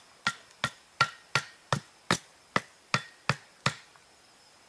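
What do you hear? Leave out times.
Hatchet striking the top of a wooden stake, driving it into the ground.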